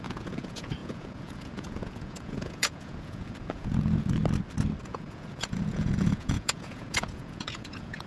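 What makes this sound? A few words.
food preparation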